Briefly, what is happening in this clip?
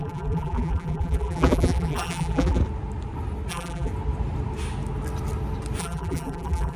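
Steady low rumble and faint constant hum of a fast-food restaurant dining room, with a few sharp clicks and small knocks from food being handled and eaten.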